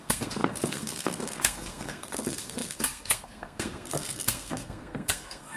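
New Year's fireworks going off: a rapid, irregular series of sharp bangs and crackles from bursting shells and firecrackers.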